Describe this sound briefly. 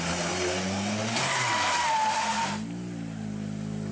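Rally cars, among them a Citroën C3 Rally2, driven hard on a tarmac test road: engines rev up and drop back through gear changes as they pass, with tyre squeal, in several successive passes.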